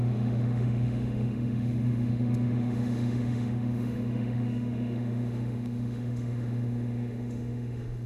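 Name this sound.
motor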